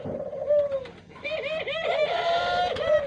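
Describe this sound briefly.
A flock of ringneck doves (Barbary doves) cooing, several birds calling over one another in repeated arched coos.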